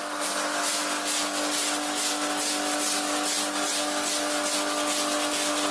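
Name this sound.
scrubbing brush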